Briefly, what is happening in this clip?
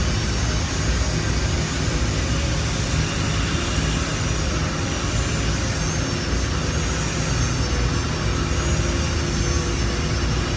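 Hand-held angle grinder grinding down welds on steel plate, a steady high whine that wavers as the disc bears on the metal.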